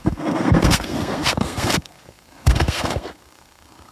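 Handling noise close to the microphone: a few sharp knocks, then rubbing and scraping for about two seconds, then another knock with brief rubbing.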